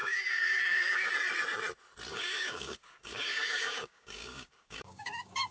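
An animal calling four times, each call shorter and fainter than the one before. About five seconds in, a bird starts chirping quickly over a low steady hum.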